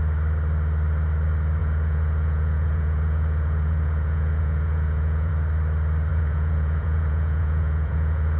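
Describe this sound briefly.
Single-engine light aircraft's piston engine and propeller droning steadily, heard inside the cockpit in cruise flight.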